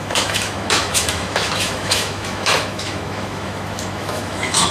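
Light footsteps of slide sandals on a tiled floor, with the clicks of plastic clothes hangers being carried, as a series of short taps about half a second apart and a small cluster near the end. A steady low hum runs underneath.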